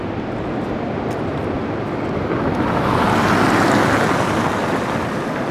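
Steady rushing of the river flowing below the bridge, with a louder hiss that swells and fades over about two seconds midway.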